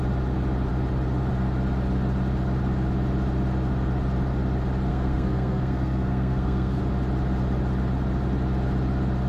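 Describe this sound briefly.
Single-engine Cessna's piston engine and propeller droning steadily in flight, heard from inside the cockpit, with a strong, unchanging low hum.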